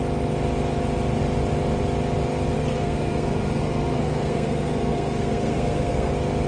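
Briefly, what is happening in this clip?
Aquarium pump running with a steady electric hum.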